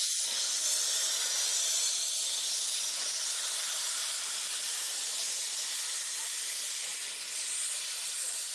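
Prussian P8 steam locomotive (class 38) blowing off a loud, steady hiss of steam at track level, easing slightly near the end.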